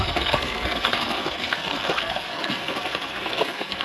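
Motorized cardboard model tractor rolling over dry, gritty dirt: a steady rough hiss scattered with small clicks.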